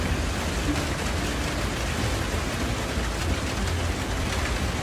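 Steady rain falling, an even hiss of drops without let-up.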